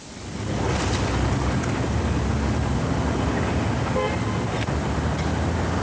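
Traffic noise fading in over the first second and settling to a steady low rumble, with a brief tone about four seconds in.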